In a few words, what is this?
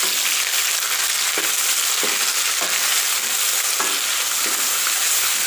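frying food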